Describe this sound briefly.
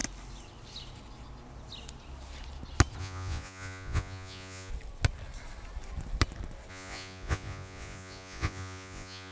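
Volleyball bumped off the forearms, each contact a sharp slap.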